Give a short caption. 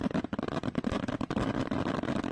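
Daylight fireworks: aerial shells bursting overhead in a rapid, unbroken barrage of explosions and crackle, dense enough to run together into one continuous rattle.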